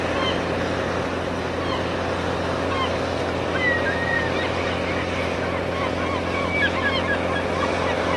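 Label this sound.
gull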